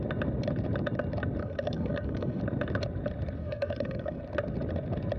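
Bicycle rolling along a leaf-littered dirt trail: a steady low rumble with frequent irregular clicks and rattles.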